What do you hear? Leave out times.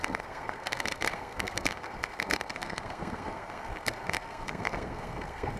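Road-bike riding noise picked up by a handlebar-mounted camera.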